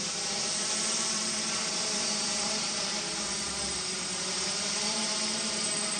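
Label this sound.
drone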